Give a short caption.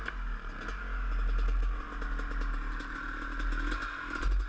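Dirt bike engine running steadily with a few brief revs.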